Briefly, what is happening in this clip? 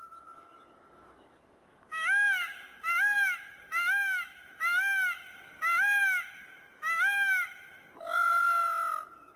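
Male Indian peafowl (peacock) calling.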